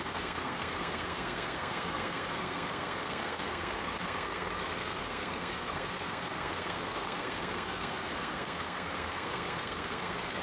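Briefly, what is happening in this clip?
Heavy rain falling steadily on a waterlogged road, an even, unbroken hiss.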